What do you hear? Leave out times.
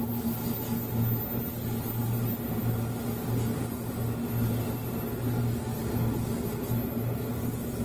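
Empty iron ore wagons rolling along the rails, a steady low hum and rumble of wheels on track.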